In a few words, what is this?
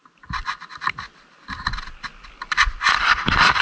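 handling noise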